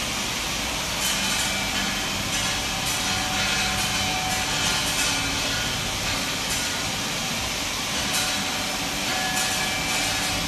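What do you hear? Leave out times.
Accura TCI tablet machine running on large flat tablets: a steady mechanical hiss and hum.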